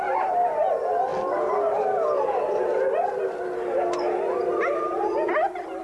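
Wolf pack howling in chorus, many voices overlapping and gliding up and down in pitch, with a few short rising yips about three and a half to four and a half seconds in.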